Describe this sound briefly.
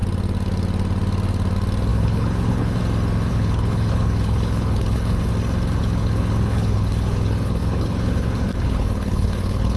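Argo 6x6 amphibious ATV's engine running steadily as it drives.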